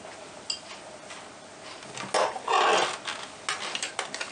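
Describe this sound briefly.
Light kitchen handling clatter.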